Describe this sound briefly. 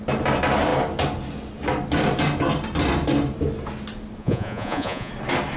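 Irregular knocks and clatter as the glass turntable plate is seated inside a Panasonic microwave and the unit is handled, ending in one sharp knock.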